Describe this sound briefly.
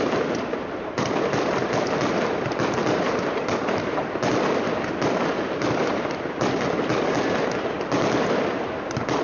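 Fireworks display: a dense, continuous barrage of launches, bangs and crackling, with sharp reports following one another almost without pause.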